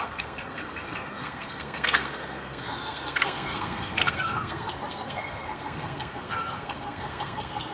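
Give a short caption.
Egrets calling in a colony.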